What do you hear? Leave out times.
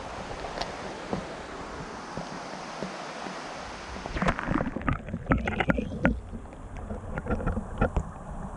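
Flowing river water.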